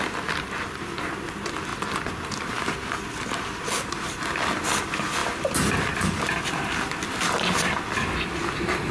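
Jack Russell Terrier puppies scuffling and tugging at a rubber toy on a quilted pad: soft rustling and pattering of paws and bodies, with a few sharp clicks, the loudest about five and a half seconds in.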